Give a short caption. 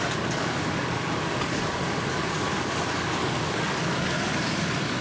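Steady engine and road noise of a Citroën van driving slowly, heard from inside the cab: an even low rumble with no revving or sudden sounds.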